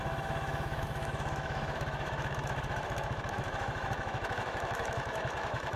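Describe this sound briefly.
Motorcycle engine running at a steady riding pace while the bike rolls over cobblestones, with a dense, rapid low rumble throughout.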